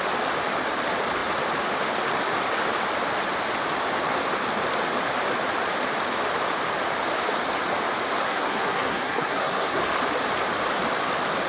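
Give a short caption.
A rocky river rushes steadily over shallow riffles and small rapids.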